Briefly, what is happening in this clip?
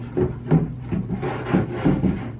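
A particleboard shelf being worked into a cabinet at an angle, knocking and scraping against the cabinet's sides and metal shelf pins in a run of irregular wooden knocks and rubs.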